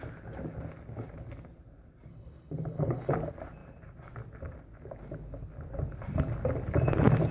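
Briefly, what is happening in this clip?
Whisk beating thin semolina-and-flour batter in a stainless steel bowl.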